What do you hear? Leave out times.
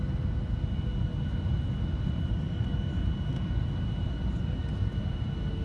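Cabin sound of a Boeing 737-900ER landing, with its CFM56-7B turbofans and the rushing air giving a loud steady rumble under a steady engine whine.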